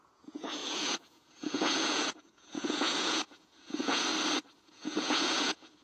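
Repeated bursts of radio static hiss, about one a second, each switching on and off sharply: a ghost-hunting spirit box sweeping through radio stations.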